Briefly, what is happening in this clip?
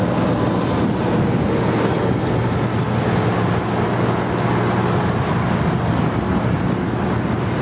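A fire engine's diesel engine running steadily with a constant low hum, as when it drives its pump to supply the hoses, under a steady rushing noise.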